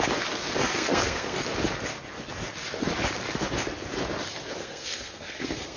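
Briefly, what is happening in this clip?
Footsteps crunching and swishing through tall dry grass, irregular.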